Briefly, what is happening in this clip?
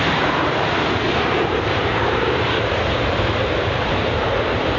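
Spirit Airlines Airbus A321-231's twin IAE V2500 turbofans spooling up for departure.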